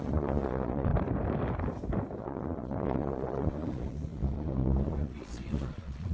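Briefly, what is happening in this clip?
Wind buffeting the microphone in gusts, with water rushing past the hull of a sailboat under way.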